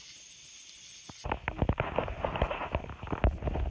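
A dense run of close, sharp clicks and knocks with rustling, starting about one and a half seconds in.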